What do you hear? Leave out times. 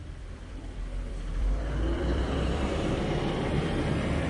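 Road traffic.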